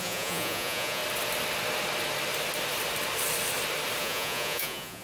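Test PC powering up with an MSI GTX 760 graphics card fitted: fans run with a steady whir and hiss. About five seconds in there is a single sharp pop, and the fans cut out and wind down, a sign of the card shorting out and killing the power.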